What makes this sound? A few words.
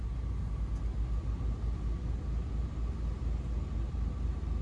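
truck engine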